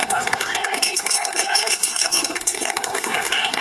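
Crowd of spectators chattering close by, several voices overlapping, with a run of sharp clicks about a second in.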